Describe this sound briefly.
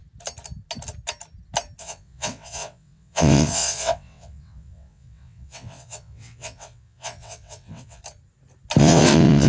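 Two-stroke Pioneer P60 chainsaw being pull-started by its recoil starter.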